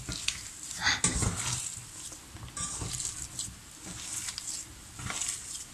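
Peeled boiled potatoes being crushed and mashed by hand in a stainless steel pot: faint, irregular soft squishing and crumbling with a few light taps.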